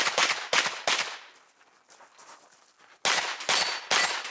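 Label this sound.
carbine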